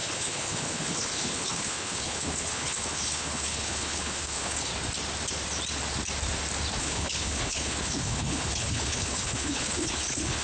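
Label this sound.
horse hooves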